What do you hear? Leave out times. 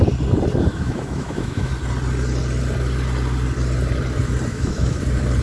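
Farm tractor engine running steadily while it pulls a slurry tanker that is spreading liquid onto a field, with wind and handling noise on the microphone.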